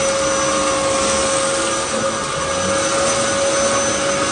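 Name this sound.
vacuum cleaner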